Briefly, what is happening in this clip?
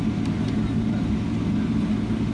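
Steady low rumble and hum inside the cabin of a Boeing 777-300ER taxiing, its GE90-115B engines at idle.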